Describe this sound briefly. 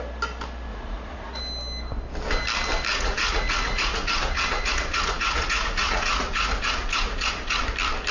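Pampered Chef manual food processor being pumped by hand.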